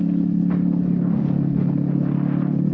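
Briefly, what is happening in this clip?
Yamaha XSR155's single-cylinder four-stroke engine running through a DIY exhaust at a steady cruise, with short clattering noises scattered through.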